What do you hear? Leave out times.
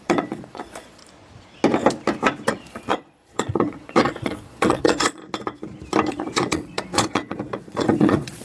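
Metal clicks, clinks and knocks of a ratchet tie-down strap's hook and hardware against a trailer's steel track rail as the strap is hooked in and worked.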